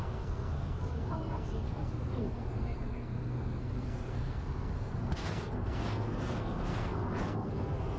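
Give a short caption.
Steady low rumble of road and engine noise inside the cabin of a moving Toyota car.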